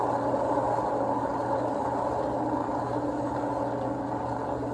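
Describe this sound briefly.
Whir of a turntable spinning a freshly poured acrylic canvas, with a steady low hum underneath, slowly fading as the spin winds down.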